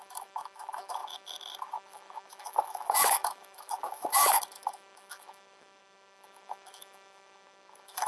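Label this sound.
mitre saw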